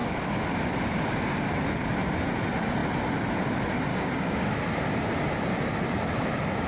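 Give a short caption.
Steady rush of wind and breaking surf, even and unbroken throughout.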